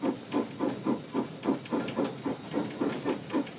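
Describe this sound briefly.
Steam locomotive working hard uphill.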